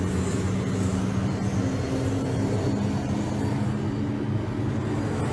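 Helicopter engine and rotor running steadily, heard from inside the cabin as a continuous low drone with a steady hum.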